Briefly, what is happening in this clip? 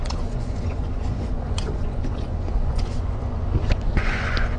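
Close-miked chewing of grilled catfish.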